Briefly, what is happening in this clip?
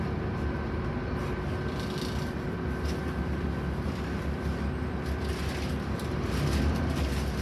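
Scania N270UD Omnicity double-decker bus heard from the upper deck while under way: its diesel engine and the road give a steady low rumble with a faint steady whine. A few short rattles or knocks cut in now and then.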